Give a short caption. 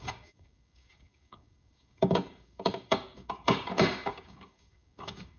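Hand screwdriver turning cam locks in a particleboard cabinet.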